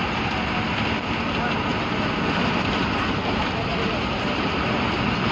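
Cabin noise of a moving MSRTC Ashok Leyland ordinary bus: the diesel engine runs with a steady drone under loud road and body noise.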